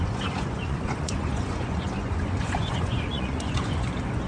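Open-air riverside ambience: a steady low rumble of wind on the microphone, with scattered faint short chirps and clicks.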